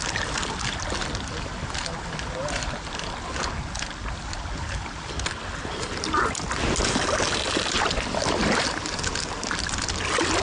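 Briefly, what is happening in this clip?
Spinning rod and reel being cast and reeled in over wind on the microphone and moving creek water.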